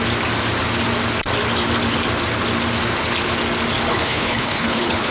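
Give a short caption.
Steady trickling of running water.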